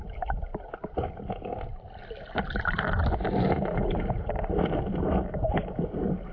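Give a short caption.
Water sloshing and gurgling around a camera held at and just under the surface of a pool, heard muffled and churning with many small knocks, as water sounds through an underwater action camera.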